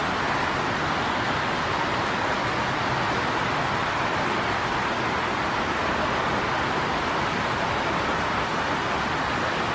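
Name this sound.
noise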